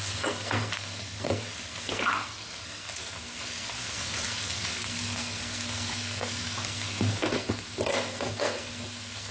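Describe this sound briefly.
Bean sprouts stir-frying in a pan: a continuous sizzle, broken by frequent scrapes and knocks of a spatula against the pan.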